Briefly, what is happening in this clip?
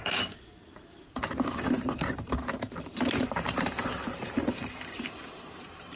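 A few light clicks.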